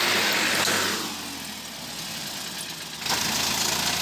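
Diesel tractor engine working hard while pulling a heavily loaded soil trolley. It eases off and drops in pitch about a second in, then revs up again about three seconds in.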